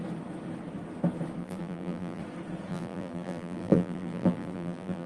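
Plastic spatula stirring leafy greens and sardines simmering in a frying pan, knocking against the pan a few times, loudest about three and a half seconds in, over a steady low hum.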